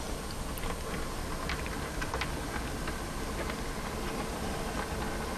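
OO gauge model locomotive running smoothly over the track: a steady low motor hum with scattered light clicks from the wheels on the rails.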